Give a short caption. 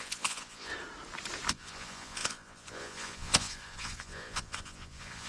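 Ice tools being swung into steep water ice: irregular sharp strikes of the picks biting in, along with kicks and the clink of metal climbing gear such as carabiners on a quickdraw.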